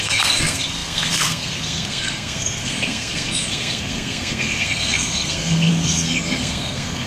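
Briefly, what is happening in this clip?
Many wild birds calling and chirping at once in winter woodland, a scattered chorus of short calls.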